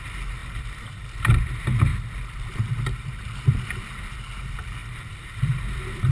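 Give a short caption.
A J/24 keelboat under sail: water rushing along the hull with a gusty low rumble of wind on the microphone, broken by a few sharp knocks.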